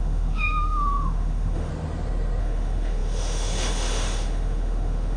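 A kitten gives one short mew that falls in pitch. A couple of seconds later a cat hisses, breathy and about a second long.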